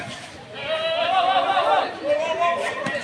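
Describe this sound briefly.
Several people shouting and calling out loudly in high, raised voices.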